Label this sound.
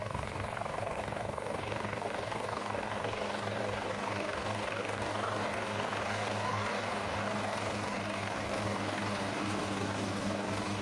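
helicopter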